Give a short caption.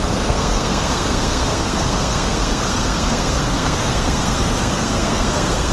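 Dhuandhar waterfall on the Narmada River: a steady rush of white water pouring over rocks and churning below.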